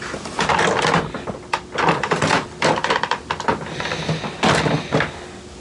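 Irregular plastic clicks, knocks and light rattles as a Hoover Commercial WindTunnel upright vacuum is tipped and handled with its motor not running.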